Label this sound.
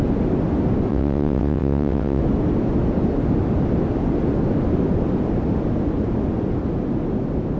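rumble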